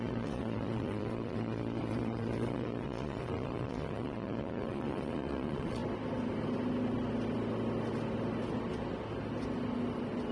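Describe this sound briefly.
Steady drone of a car driving at road speed, heard from inside the cabin: engine hum and tyre noise. The engine note shifts a few times as the speed changes.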